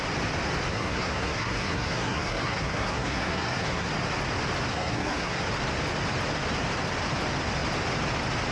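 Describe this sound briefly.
Musonda Falls rapids pouring through the rocks below, a loud, steady rush of whitewater.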